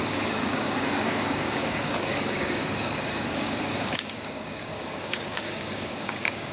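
Stationary intermodal freight train: a steady hissing, rumbling noise that drops off suddenly about halfway, followed by a few sharp metallic clicks.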